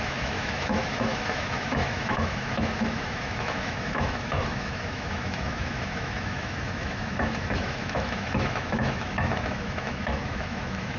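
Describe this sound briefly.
Minced chicken sizzling as it fries in vegetable oil in a frying pan, stirred with a wooden spatula that knocks and scrapes against the pan in irregular clicks.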